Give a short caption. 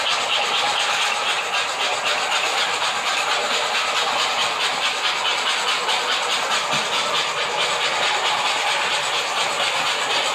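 American Flyer S-gauge toy electric trains running on sectional track: a steady whirring hiss from the locomotive motors and wheels, finely ticked with rapid clicks over the rail joints.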